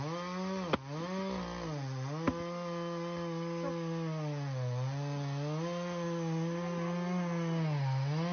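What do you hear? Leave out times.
Two-stroke chainsaw cutting firewood logs.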